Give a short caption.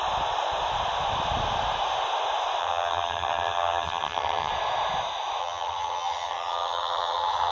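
FM hiss from a Kenwood TH-D72A handheld radio with its squelch open on the SO-50 satellite downlink.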